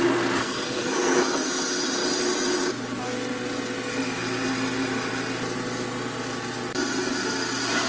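Benchtop drill press running with a steady motor hum while a Forstner bit bores into a wooden board, with the scraping noise of the cut.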